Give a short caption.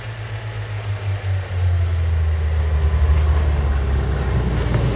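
Ski-Doo Skandic SWT 900 ACE snowmobile engine (four-stroke three-cylinder) running as the machine drives toward the microphone.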